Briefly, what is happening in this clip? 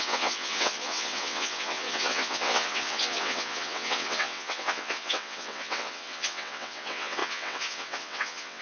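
Heavy rain pattering, mixed with an egg sizzling as it fries in butter on a cast-iron sizzling plate.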